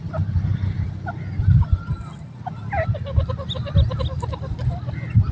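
Francolin (teetar) chicks calling with short, thin peeping notes, then a fast run of repeated peeps in the second half. A low rumble sits under them and swells into a few loud low thumps near the end.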